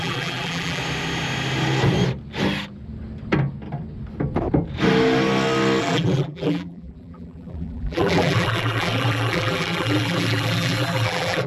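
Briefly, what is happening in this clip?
Power drill running in three bursts.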